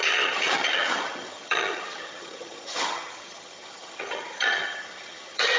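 Sharp metallic clinks and knocks, about eight of them at irregular intervals, as steel parts are handled and tapped at the cylinder bore of a cast-iron tractor engine block during cylinder liner fitting.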